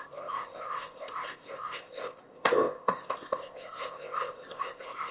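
A metal spoon scrapes and swishes around the inside of a pressure cooker, stirring rice flour into hot jaggery syrup for adhirasam dough. It keeps up a fast rhythm of about two to three strokes a second, with one louder knock against the pot about two and a half seconds in.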